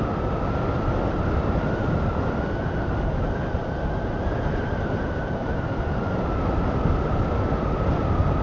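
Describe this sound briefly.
Airflow rushing over a hang glider and its camera's microphone in flight.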